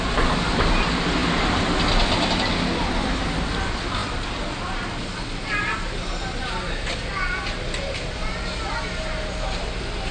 traffic sound, At the entrance to the sightseeing shops, Tourists